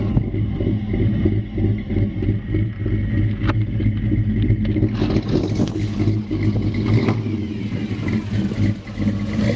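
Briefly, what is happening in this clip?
Mildly cammed 350 V8 of a 1957 Chevrolet 210 running as the car drives by and away, its engine note rising and falling with the throttle.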